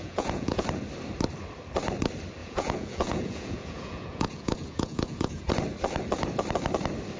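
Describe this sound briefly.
Fireworks going off.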